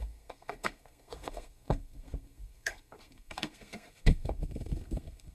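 Trading cards and their packaging being handled on a table: a run of small clicks and rustles, then a sharp thump about four seconds in, with a low rumble after it.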